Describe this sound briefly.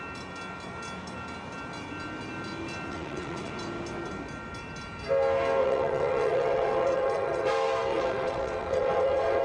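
An Amtrak Surfliner train's Nathan K5LA five-chime air horn sounds two long blasts, each a chord of several tones.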